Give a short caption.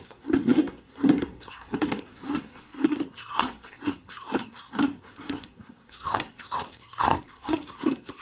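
A person biting and chewing hard clear ice.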